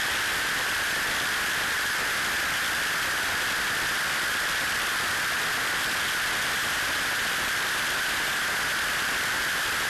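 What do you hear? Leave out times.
Steady, loud rushing hiss of wind noise on a motorcycle-mounted camera at highway speed, with no engine note coming through.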